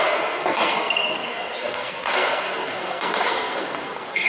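Badminton hall sounds between rallies: several sharp knocks, the loudest about two seconds in, with short high squeaks of court shoes on the floor, echoing in the large hall.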